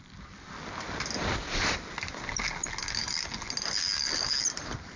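Small ice-fishing reel being cranked, its gears giving a rapid run of fine clicks with a thin whine, as a fish is reeled up through the ice hole. A louder scrape comes about two seconds in.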